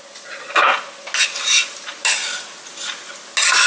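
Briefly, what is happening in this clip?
Wooden kitchen utensils scraping and tapping against a plate and a wooden cutting board as food is laid on: a run of short scrapes and knocks.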